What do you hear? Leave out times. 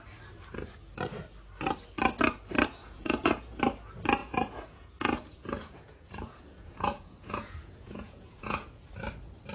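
Domestic pigs calling.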